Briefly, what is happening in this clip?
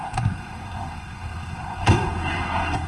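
Metal hook pick working the pins of a pin-tumbler lock cylinder under a tension wrench: a couple of faint clicks.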